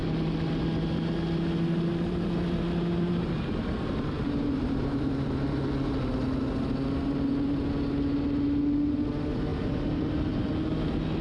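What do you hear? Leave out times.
Racing kart engine running hard, heard from onboard the kart.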